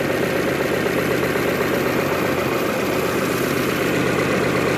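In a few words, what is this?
car engine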